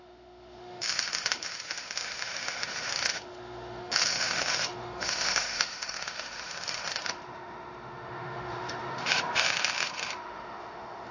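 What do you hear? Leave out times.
Electric arc welding.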